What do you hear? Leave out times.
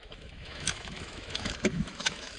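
Mountain bike rolling over rocky dirt singletrack. Its knobby tyres make a steady low rumble on the gravel, with frequent sharp clicks and rattles as it rides over loose stones.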